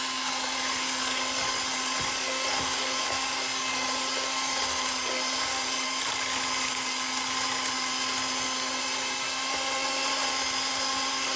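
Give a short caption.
Electric hand mixer running steadily at one constant pitch, its spiral hooks working butter, flour and sugar into streusel crumbs in a plastic bowl.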